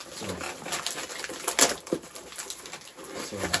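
A cardboard box and its packaging being handled, with soft rustling and one sharp rustle about two seconds in.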